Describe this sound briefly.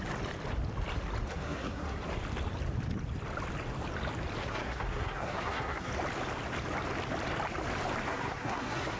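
Wind buffeting the microphone over a steady wash of water, with a faint low steady hum underneath.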